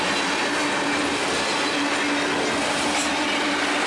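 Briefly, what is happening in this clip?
Loaded covered hopper cars of a grain train rolling past close by, their steel wheels on the rails making a loud, steady rolling noise with a steady humming tone under it.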